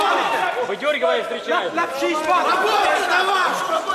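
Many men's voices shouting and calling over one another: the ringside crowd and cornermen at a bare-knuckle boxing match.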